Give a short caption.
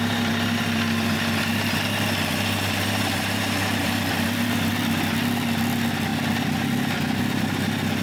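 2005 Kawasaki ZX-10R's inline-four engine running through an aftermarket Arrow silencer.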